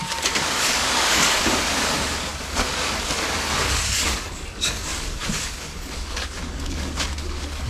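Barley pouring out of a sack: a rushing hiss starting about half a second in and lasting a few seconds before it cuts off, followed by rustling and a few light knocks.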